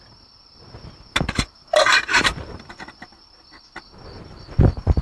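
Crickets trilling steadily, while camp cooking gear is handled: a burst of scraping and clattering about one and a half seconds in and a few dull knocks near the end.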